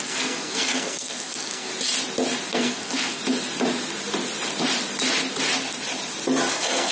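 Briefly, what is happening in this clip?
Paratha sizzling in ghee on a flat tawa while a wooden spatula presses, scrapes and knocks against it and the pan, many short irregular clacks over a steady frying hiss.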